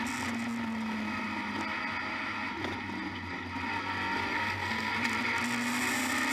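BMW E30 M3 Group A racing car's four-cylinder engine running hard under load, heard from inside the cockpit, its note rising and falling as the car is driven round the track. It gets louder about four seconds in.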